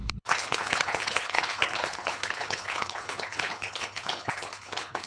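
Applause, many hands clapping, starting abruptly about half a second in, where a low engine hum cuts off.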